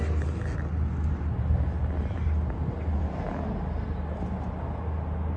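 Heavy diesel engine idling: a steady low rumble.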